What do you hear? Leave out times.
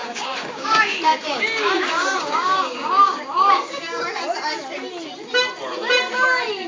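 A crowd of young children talking and calling out over one another.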